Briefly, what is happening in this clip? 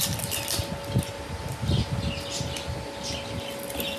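Blue protective plastic film being peeled and crumpled off a new manual meat slicer's metal plates, crinkling and crackling unevenly.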